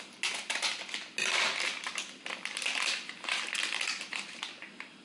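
Crinkly foil blind-bag packet rustling and crackling as it is cut with scissors and pulled open by hand. The loudest burst comes about one and a half seconds in, and the crackling dies away near the end.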